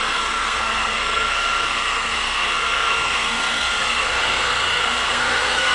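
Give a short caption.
Electric rotary polisher with a wool buffing pad running steadily against a painted truck panel, a high steady motor whine, as it works rubbing compound into the paint.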